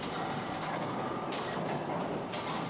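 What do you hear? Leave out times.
Replica Puffing Billy steam locomotive running.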